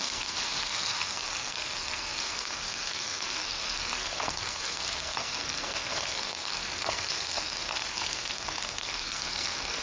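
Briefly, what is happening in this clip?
Burger patties and sliced red onion sizzling in a camping frying pan over an alcohol stove, the heat too high to regulate, with scattered small clicks and scrapes as a utensil stirs them now and then.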